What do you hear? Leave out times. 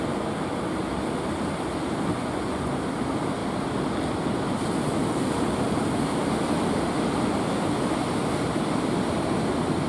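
Sea surf washing onto the beach: a steady rush of breaking waves, a little louder in the later part.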